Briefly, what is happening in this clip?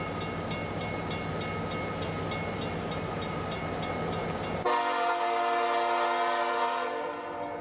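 CN SD70M-2 diesel locomotive with a Nathan K5LLA five-chime air horn.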